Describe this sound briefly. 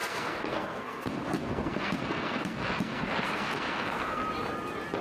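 Many fireworks and firecrackers going off at once: a dense, continuous crackle with frequent sharp bangs at irregular intervals.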